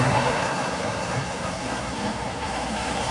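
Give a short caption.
Large Caterpillar wheel loader's diesel engine running under load, revving up and down in long swells as it digs and moves.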